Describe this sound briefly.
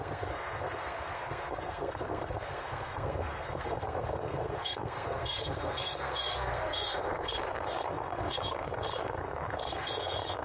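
Steady road and wind noise of a moving vehicle.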